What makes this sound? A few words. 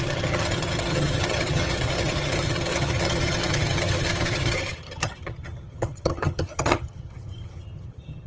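sewing machine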